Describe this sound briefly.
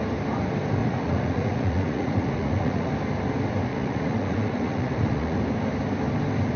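Steady, even ventilation noise from a commercial air-handling system, with no rhythm and no change.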